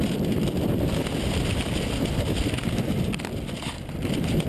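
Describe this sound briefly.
Strong gusty wind buffeting a GoPro's microphone.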